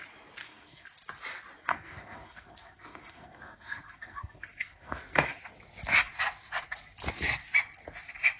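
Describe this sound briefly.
A small wire-haired dog being scratched and ruffled by hand.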